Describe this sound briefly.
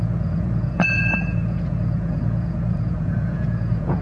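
A heavy diesel engine idling steadily, with three sharp metallic clanks that ring briefly.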